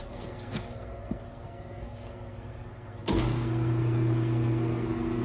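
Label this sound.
tire changer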